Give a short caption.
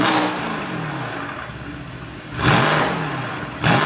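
Mercedes-AMG GT's 4.0-litre twin-turbo V8 revved in quick blips while stationary, through an Fi Exhaust catless downpipe and valved cat-back muffler with the valve open. Each rev rises sharply and falls back toward idle, about fifteen times, often two or three in quick succession.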